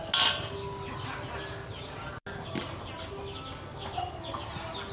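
Birds chirping over and over in short falling calls, with one sharp metallic clink from a stainless-steel bowl about a third of a second in.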